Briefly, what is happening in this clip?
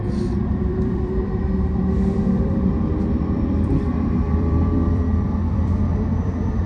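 Running noise heard inside a moving JR East electric commuter train: a steady rumble of wheels on rails with the whine of the traction motors, the whine slowly rising in pitch.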